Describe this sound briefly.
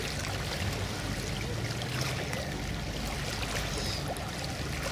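Harbour water lapping and trickling steadily, with a faint low hum underneath.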